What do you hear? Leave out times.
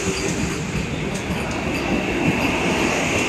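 Coaches of a Vande Bharat Express electric multiple-unit train passing close by: a loud, steady rumble and rush of wheels on rail, with a high ringing band over it and occasional clicks.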